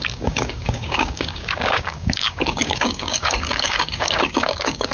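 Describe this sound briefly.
Close-miked chewing and eating of spicy seblak noodles and meatballs: dense, irregular wet mouth clicks and smacks.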